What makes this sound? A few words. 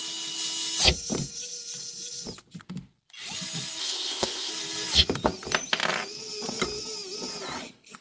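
electric screwdriver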